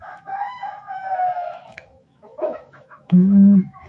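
A rooster crowing once in the background, a long call that drops in pitch as it ends.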